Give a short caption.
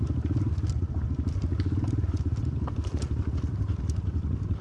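Pit bike's small single-cylinder engine running steadily under way on an off-road trail, with scattered clicks and rattles over it.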